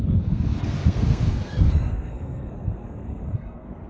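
Outdoor beach ambience: uneven low rumble of wind on the microphone, a brief swell of hiss in the first half, then a quick series of short bird chirps about halfway through.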